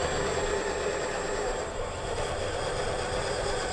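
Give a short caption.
Electric motor and drivetrain of a 1/10-scale RC crawler (a scale Jeep Cherokee XJ) whining as it drives over dirt. The pitch rises and falls with the throttle.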